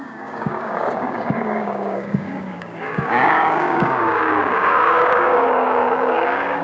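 A herd of dromedary camels bellowing, many voices overlapping in a continuous chorus that grows louder about two and a half seconds in.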